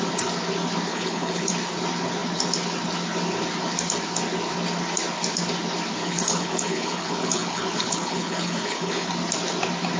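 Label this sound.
computer keyboard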